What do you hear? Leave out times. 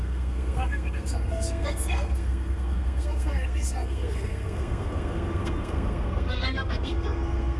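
Steady low drone of a semi-truck's engine and road noise heard inside the cab while driving, with short stretches of talking over it now and then.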